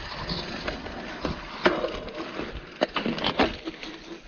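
Mountain bike rolling down a rough dirt singletrack. The bike rattles and knocks over bumps with a string of sharp clacks, loudest about two seconds in and again past the three-second mark, and the rear hub's freewheel ratchet clicks while coasting.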